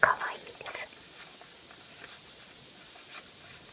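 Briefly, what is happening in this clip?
Close-up whispering into the microphone in two short stretches.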